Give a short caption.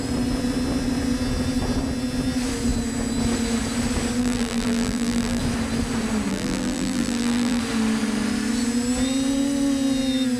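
TBS Discovery Pro quadcopter's electric motors and propellers humming steadily as heard from the drone itself, with wind rumble on the microphone.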